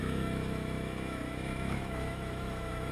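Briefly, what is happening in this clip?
Yamaha Grizzly 700 ATV's single-cylinder four-stroke engine running steadily under throttle.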